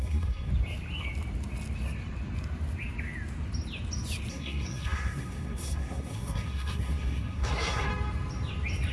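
Outdoor background of a steady low rumble with birds chirping, and light scratching of puppies' paws digging in loose dirt. About seven seconds in, a horn-like toot lasts about a second.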